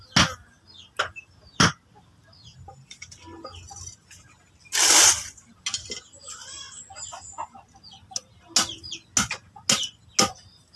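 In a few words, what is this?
machete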